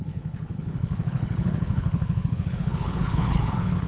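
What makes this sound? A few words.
motorcycle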